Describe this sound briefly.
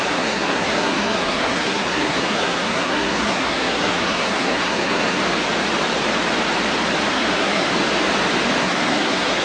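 Steady rain falling, an even hiss with no breaks and no separate drops or thunder.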